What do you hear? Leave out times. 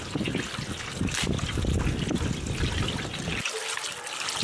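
Water trickling from a clay jug onto cow tripe in a metal colander, with hands squelching and rubbing the tripe as it is washed.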